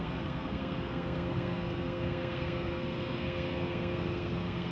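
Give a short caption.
MerCruiser 7.4-litre V8 inboard engine of a 28-foot cabin cruiser running steadily under way, heard from the shore as the boat passes.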